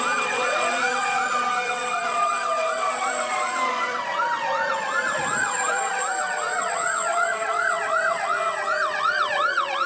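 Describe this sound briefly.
Several fire-apparatus sirens sounding at once, their wails overlapping and sliding up and down in pitch.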